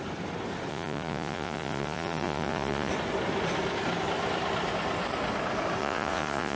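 Vintage ČSD 'Modrý šíp' diesel railcar and its trailer car pulling away past, engine running and wheels rolling on the rails in a steady, even sound that swells slightly.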